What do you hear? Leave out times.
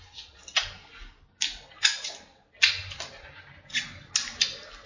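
Close-miked mouth sounds of eating.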